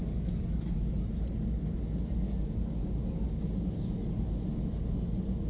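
Steady low cabin rumble of an Air Arabia Airbus A320 moving along the ground on the way to takeoff, its jet engines and rolling airframe heard from inside the cabin, with a few faint clicks.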